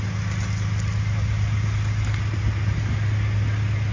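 The 1983 Thibault aerial ladder truck's engine running steadily, a constant low drone, keeping the ladder's hydraulics powered while the aerial is extended.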